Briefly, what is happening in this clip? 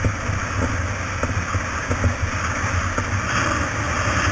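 Motorcycle running at a steady road speed, with wind rumbling on the camera microphone and a few sharp knocks from the ride over the gravel road.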